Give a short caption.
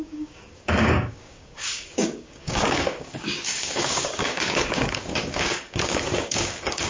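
Groceries being packed away by hand.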